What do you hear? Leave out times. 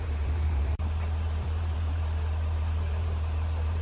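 Large vehicle engine idling, a steady low drone.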